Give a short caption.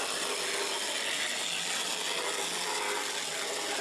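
N gauge model locomotive running on its track, its small electric motor and gears whirring steadily. The motor's whine wavers up and down in pitch as the speed changes.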